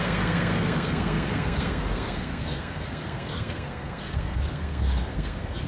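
Street ambience: a low steady rumble of city traffic, with small birds chirping over it, their short calls repeating from about two seconds in.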